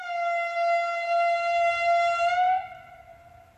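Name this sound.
train horn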